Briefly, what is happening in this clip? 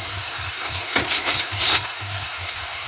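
Wooden spatula scraping and moving cooked rice in a non-stick kadai, a few short scrapes.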